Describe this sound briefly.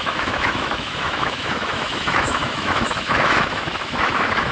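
Rushing wind and road noise from a vehicle travelling at speed behind a cargo truck, buffeting unevenly.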